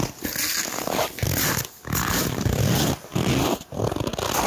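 Footsteps of heavy winter boots crunching through deep snow, a series of steps with short gaps between them.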